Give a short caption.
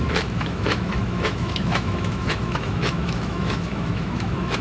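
Close-mic chewing and crunching.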